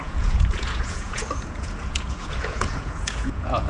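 Low wind rumble on the microphone, swelling briefly about half a second in, with a few faint sharp clicks scattered through it.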